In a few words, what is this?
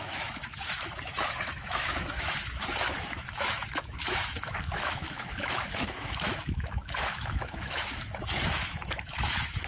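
water splashing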